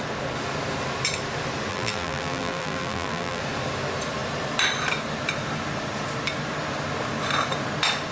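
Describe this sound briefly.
A steady rushing noise.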